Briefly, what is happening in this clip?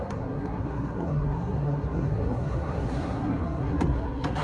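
A car door latch clicks open, and a steady engine and street-traffic noise comes in as the door swings out.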